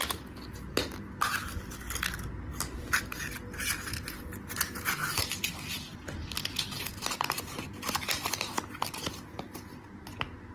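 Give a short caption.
A fast run of small plastic clicks as a yellow plastic toy capsule is handled and opened.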